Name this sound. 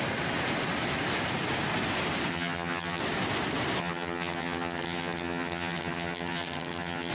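river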